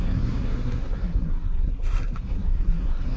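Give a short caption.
Car engine and road noise heard from inside the moving car, a steady low rumble with a whine that rises and falls several times as the car speeds up and slows down.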